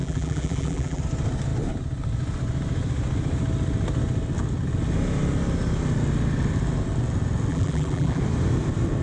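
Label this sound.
motorcycle engine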